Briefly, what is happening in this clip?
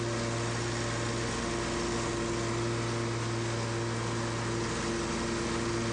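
Hustler Trimstar 52-inch walk-behind mower running steadily while mowing, giving a constant, even-pitched engine hum.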